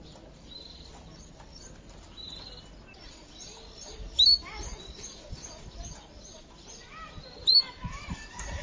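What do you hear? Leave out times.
Yellow canary calling: faint high twittering.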